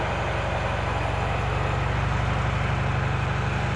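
Diesel engine of a DB class 215 diesel-hydraulic locomotive running with a steady low drone as it pulls a coal train away.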